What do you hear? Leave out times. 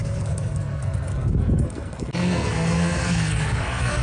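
Snowmobile engine running as the machine rides past, its pitch rising and falling as it speeds up and eases off.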